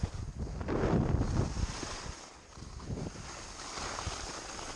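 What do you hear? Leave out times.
Skis scraping and carving over choppy packed snow, with wind rushing over the microphone.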